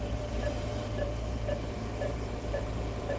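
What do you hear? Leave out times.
Operating-room hum with a quick, regular beeping from a patient monitor keeping time with the anaesthetised dog's pulse, plus a few faint clicks from steel surgical instruments.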